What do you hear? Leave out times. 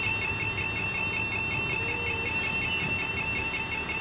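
Level-crossing audible warning alarm sounding without a break, a high, rapidly warbling tone, as the crossing's red lights flash for an approaching train.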